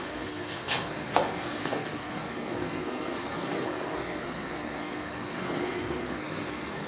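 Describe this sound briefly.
Coconut shell charcoal briquettes burning in a stove burner: a steady rushing hiss, with a few sharp clicks scattered through it.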